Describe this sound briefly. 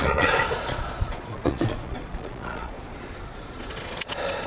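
Heavy loaded barbell racked after a bench-press set, with several sharp metal knocks and clanks, and the lifter breathing hard after the effort. Scattered clicks and handling noises follow as he gets up and moves about.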